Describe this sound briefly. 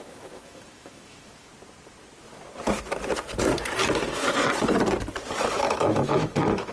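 Clear plastic clamshell packaging of a boxed diecast model aircraft being handled and turned over, rubbing and scraping against cardboard.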